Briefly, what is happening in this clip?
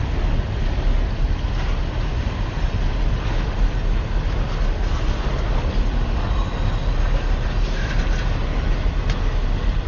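Double-stack intermodal freight train rolling past on its well cars: a steady low rumble of steel wheels on rail, with scattered faint clicks.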